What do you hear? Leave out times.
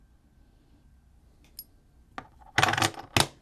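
Silver coins and hard plastic coin slabs being handled and set down. A few light clicks.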